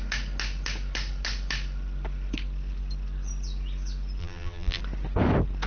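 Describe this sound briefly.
Motorcycle front fork tube being handled in assembly.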